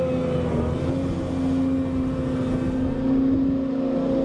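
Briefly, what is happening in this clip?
Volvo EC220E excavator's diesel engine and hydraulics running steadily with a constant pump whine, the pitch sagging briefly now and then as the machine takes load.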